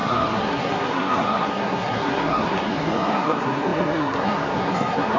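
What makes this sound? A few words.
backup alarm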